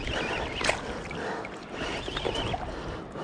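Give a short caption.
Shallow seawater sloshing and gurgling around a wading angler's legs during a fight with a big fish, broken by a few sharp knocks.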